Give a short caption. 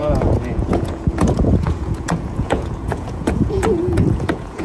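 Footsteps knocking on the planks of a wooden boardwalk, with wind rumbling on the microphone.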